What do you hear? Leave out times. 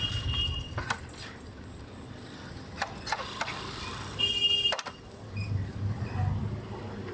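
Street traffic ambience: motor vehicle engines running.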